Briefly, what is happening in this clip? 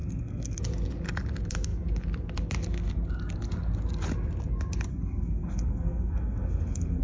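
A steel Reverso-style folding clasp and leather watch strap being handled: soft rubbing of the leather with scattered small metal clicks.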